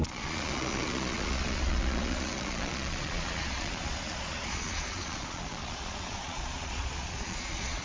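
Steady hiss of heavy rain on a wet city street mixed with road traffic, setting in abruptly a moment in.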